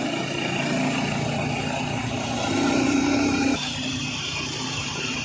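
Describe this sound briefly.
Tricycle's motorcycle engine running under way, with road and wind noise.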